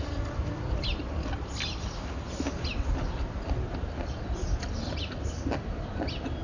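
Small birds chirping in short, scattered calls, with chickens clucking; a few sharp clicks in the second half.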